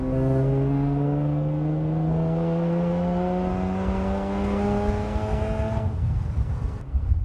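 Infiniti G35 coupe's 3.5-litre V6 with the muffler and resonator deleted, heard from inside the cabin while accelerating: the exhaust note climbs steadily in pitch for about six seconds, then drops away suddenly as the pull ends. The note is much louder and more droning than with the stock exhaust.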